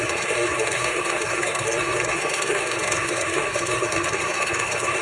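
Tilt-head stand mixer running steadily with its wire whisk, beating egg whites and sugar into a meringue on the way to soft peaks: an even motor whine over a hiss.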